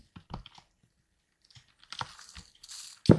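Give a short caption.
Two kittens play-fighting on a wooden floor.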